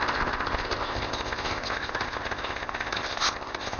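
Ursus C-360 tractor's three-cylinder diesel engine idling with a steady, rapid knock. A short sharp noise cuts in about three and a half seconds in.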